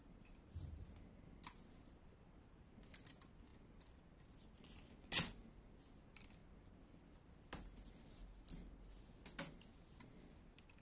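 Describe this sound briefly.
Insulated copper wire being handled and cut at a workbench: scattered light clicks and rustles, with a few sharp snaps.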